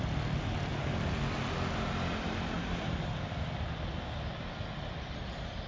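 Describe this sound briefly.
Jet engines of a twin-engine widebody airliner at takeoff thrust on the takeoff roll.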